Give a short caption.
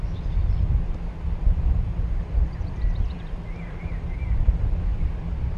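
A sailing yacht's inboard engine running steadily at low revs, with wind buffeting the microphone.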